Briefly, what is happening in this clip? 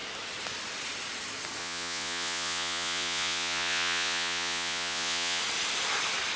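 Cars passing on a rain-wet city street.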